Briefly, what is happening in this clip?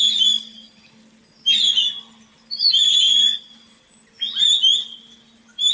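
Pine grosbeak calls.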